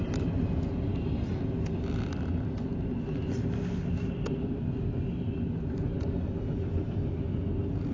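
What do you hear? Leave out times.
Double-stack intermodal freight train rolling past at speed: a steady rumble of steel wheels on rail, with scattered sharp clicks.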